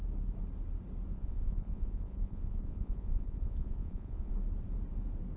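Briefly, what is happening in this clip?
Steady low rumble of a car driving at about 50 km/h, heard inside the cabin: road and tyre noise with the engine underneath, no sudden events.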